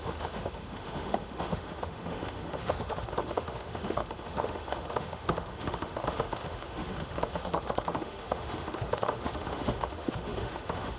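Cabin sound of a moving diesel railcar: a steady low rumble of engine and running gear under a constant clatter of many small ticks and knocks from the wheels and rattling fittings.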